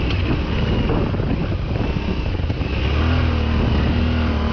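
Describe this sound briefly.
Yamaha Ténéré 700 motorcycle's parallel-twin engine being ridden hard off-road, its pitch rising and falling continuously with throttle and gear changes.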